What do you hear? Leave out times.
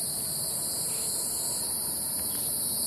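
Steady chorus of insects, a continuous high shrill in two pitch bands.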